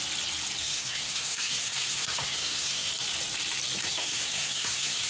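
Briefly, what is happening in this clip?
Green beans, carrots and ground meat simmering in broth in a frying pan: a steady sizzling, bubbling hiss, with a few light clicks.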